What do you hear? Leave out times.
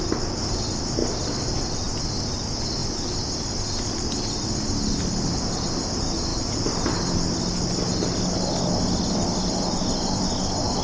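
Steady chorus of insects singing in a continuous high trill.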